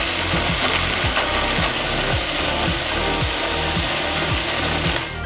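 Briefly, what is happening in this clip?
Small electric blender running steadily, grinding fried shallots, garlic, candlenut, ginger, turmeric and other spices into a paste for opor ayam.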